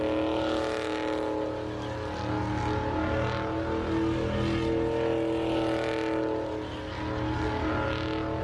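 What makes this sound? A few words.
truck engine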